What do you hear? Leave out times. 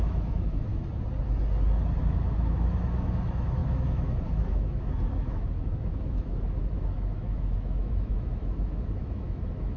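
Semi-truck's diesel engine running steadily with cab and road noise as the truck drives slowly, heard from inside the cab.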